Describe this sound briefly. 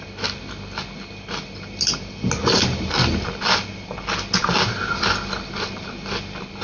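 Close-up chewing and crunching of Nesquik chocolate cereal balls soaked in milk, in short, irregular crunches between spoonfuls.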